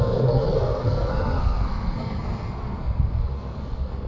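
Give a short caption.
Red MAN city bus approaching and pulling in to the stop.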